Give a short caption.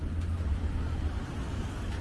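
Street ambience: a steady low rumble of road traffic.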